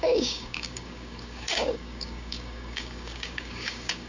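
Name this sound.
dog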